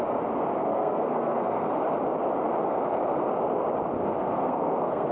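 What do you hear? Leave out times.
Whitewater rapids rushing steadily around a raft, a continuous churning of fast water.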